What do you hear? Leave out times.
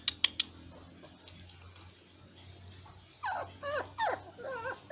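Puppies whimpering and whining in short, high calls that bend and fall in pitch.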